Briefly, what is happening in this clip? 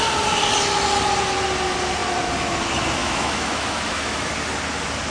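Fire truck siren on a 2007 American LaFrance Eagle ladder truck wailing as the truck pulls away.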